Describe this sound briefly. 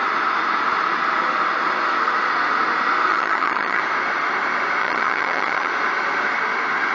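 Model jet turbine engine running.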